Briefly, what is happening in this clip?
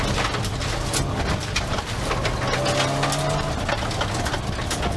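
Mitsubishi Lancer Evo rally car's turbocharged four-cylinder engine, heard from inside the cabin, revving hard with its pitch climbing again and again as it pulls through the gears. Gravel crunches under the tyres and stones clatter against the underbody.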